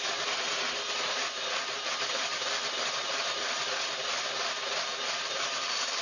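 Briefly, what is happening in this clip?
Electric hand mixer running steadily, its beaters whipping thick double cream in a glass bowl, with rapid clicks and slaps through the whirr. The cream is being churned into butter.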